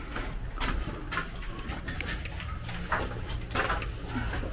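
Irregular light knocks and clicks, about one a second, from people handling gear and moving about.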